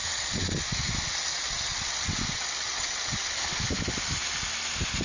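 Steady hiss of water running from a garden hose onto a wet plastic-tarp slip-and-slide, with a few dull low thumps as a child steps onto the tarp and slides down it.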